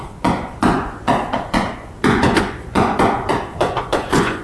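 Chalk writing on a chalkboard: a quick series of short taps and scratches, about three or four strokes a second, as the letters are written.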